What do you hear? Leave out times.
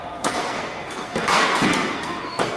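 Badminton rackets striking a shuttlecock in a fast doubles rally.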